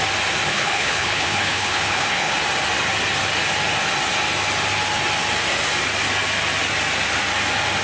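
PP plastic pelletizing extruder line running: a steady, even machine noise with a low hum and a thin steady whine.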